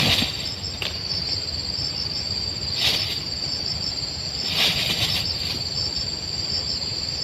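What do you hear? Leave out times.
A steady, high-pitched insect chorus of crickets or cicadas, finely pulsing, with a thin high whine above it. About ten brief scuffs or rustles break in here and there.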